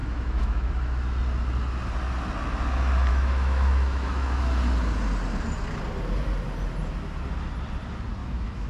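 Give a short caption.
Road traffic.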